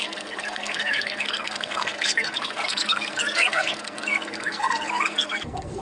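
A large dog lapping water from a plastic bucket: quick, irregular wet slurps and squeaky tongue sounds, over a faint steady hum.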